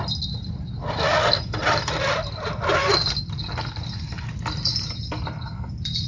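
Rustling and handling noise in several bursts, loudest in the first half, over a steady low rumble.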